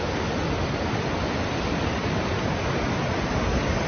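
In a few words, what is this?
river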